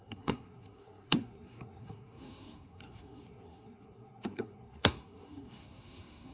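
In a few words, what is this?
toy train track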